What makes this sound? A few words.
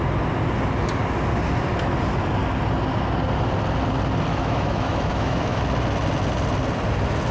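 truck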